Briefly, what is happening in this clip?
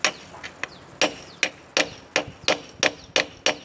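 Hammer blows on a steel chisel held against an excavator final drive's bearing, metal ringing at each strike, to drive the bearing off.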